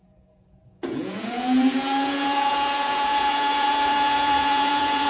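Inalsa mixer grinder's electric motor switched on, starting suddenly about a second in and spinning up with a rising whine, then running steadily at full speed with no jar fitted.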